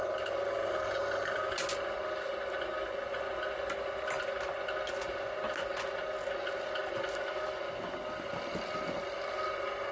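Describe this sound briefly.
VEVOR electric wire-stripping machine running with a steady motor hum.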